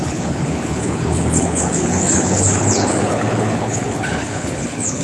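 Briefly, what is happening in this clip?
Small birds chirping.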